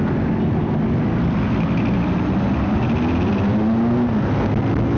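Motorcycle engine running in traffic, its pitch rising as it revs up from about halfway through, then falling away, under loud road and wind noise.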